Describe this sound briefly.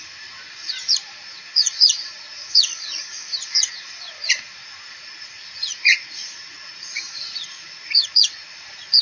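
Young black bantam chicks peeping.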